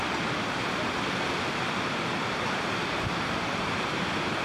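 Steady rushing outdoor noise with one short low thump about three seconds in.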